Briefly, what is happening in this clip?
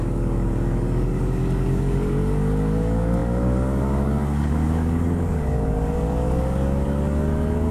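Motorcycle engine heard from the saddle under heavy wind rush, pulling up through the gears.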